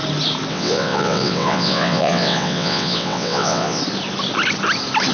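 Guinea pigs squeaking softly over and over, short faint squeaks that glide up and down in pitch, with a few sharp clicks near the end.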